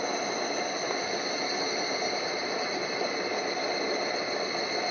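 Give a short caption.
Cicadas calling: a steady chorus of several high held tones.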